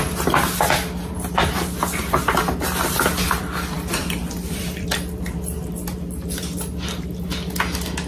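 Wet squishing and smacking of hands handling raw chicken breasts in marinade, a scatter of short sounds in the first few seconds that thins out after, over a faint steady hum.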